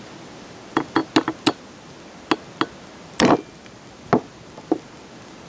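Sharp knocks on a metal tube held over a valve spring of a four-stroke scooter cylinder head, striking the spring retainer to free the valve collets so the valve can come out. About nine irregular knocks, the loudest a little past halfway.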